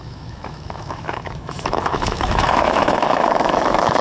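BMX bike rolling on concrete close by: tyre noise mixed with a rapid rattle of clicks, growing louder from about two seconds in.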